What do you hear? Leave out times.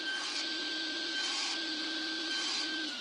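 Woodworking power tools in turn: a drill press boring wood with a hole saw in two short bursts, its pitch sagging under load.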